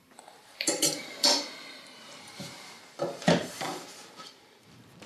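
Knives and forks clinking against plates while eating: a cluster of clinks about half a second in and a shorter one around three and a half seconds in.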